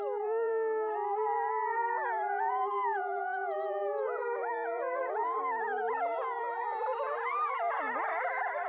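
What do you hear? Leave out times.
Pack of wolves howling in chorus: several long, overlapping howls at different pitches, sliding up and down.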